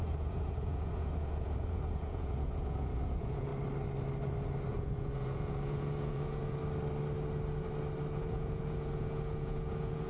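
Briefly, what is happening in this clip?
Yamaha XSR900's inline three-cylinder engine running on the move, its note rising gently and stepping down and back up several times, over steady road and wind noise.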